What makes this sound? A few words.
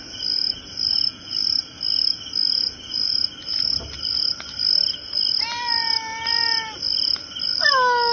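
cat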